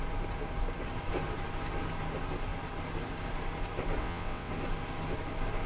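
Pilot Prera fountain pen with a medium nib writing cursive on lined notepad paper: a quick run of faint ticks and light scratches as the nib moves over the paper.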